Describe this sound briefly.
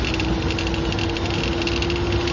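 Steady engine and road noise of a moving vehicle.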